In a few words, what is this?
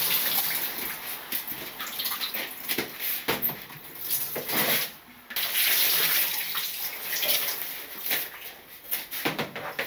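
water splashing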